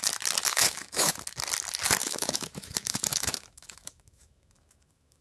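A trading-card pack wrapper torn open and crinkled by hand: a dense run of crackling and tearing that stops about four seconds in, leaving only a few faint clicks.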